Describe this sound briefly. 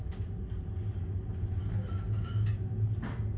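Steady low drone of a passenger ferry's engines and onboard machinery, heard from inside a lounge.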